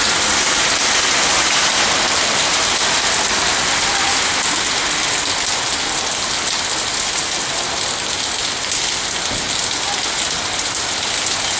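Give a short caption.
Steady rain falling.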